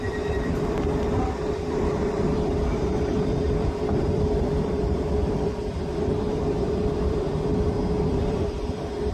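Electric multiple unit standing at the platform, humming with one steady mid-pitched tone over a low rumble.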